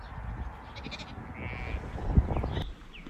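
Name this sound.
sheep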